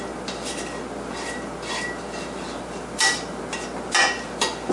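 A utensil scraping and knocking against a frying pan as browned ground beef is scraped out into a bowl. There are soft scrapes at first, then several sharp clinks that ring briefly in the last two seconds.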